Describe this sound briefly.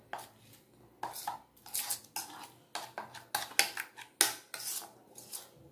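A spoon stirring a thick yogurt and spice marinade in a ceramic bowl.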